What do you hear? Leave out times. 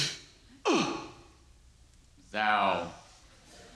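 Actors' voices making a string of invented noises one after another as an imaginary ball is passed round in a drama warm-up game.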